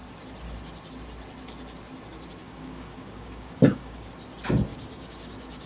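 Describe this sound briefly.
Colored pencil shading on a paper cover: a soft, scratchy hiss of the pencil strokes that comes and goes.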